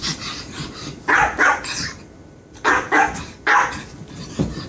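Japanese Chin barking in play: about five sharp, short barks in two bursts, a pair about one and a half seconds in and three more between three and three and a half seconds in, with a few softer ones around them.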